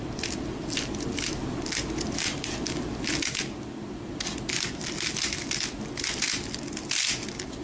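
Plastic 3x3 speedcube (a MoYu Aolong v2) clicking and clacking as its layers are turned by hand. The turns are scattered at first, then come in quick runs from about four seconds in.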